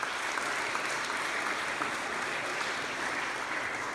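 Audience applauding, steady clapping throughout.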